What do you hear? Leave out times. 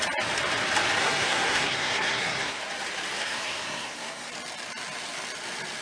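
Marx O-27 tinplate toy train, a custom Army-painted No. 666 locomotive pulling cars, running on three-rail track: a steady mechanical running rattle.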